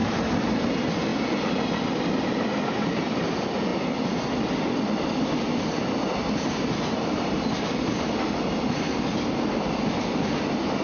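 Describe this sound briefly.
Long container freight train hauled by a JR Freight EF210 electric locomotive passing without stopping: a steady rumble and clatter of wagon wheels on the rails.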